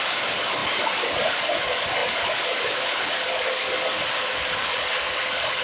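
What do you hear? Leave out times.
PET bottle grinder running steadily, a constant dense noise with a steady tone, broken by scattered short cracks as plastic bottles fed into the hopper are chopped up.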